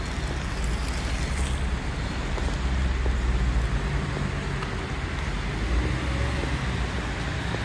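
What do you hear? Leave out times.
City street traffic.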